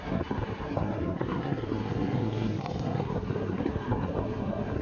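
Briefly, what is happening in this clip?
Wind rushing and buffeting over the camera microphone on a fast bicycle descent: a steady, loud low rumble.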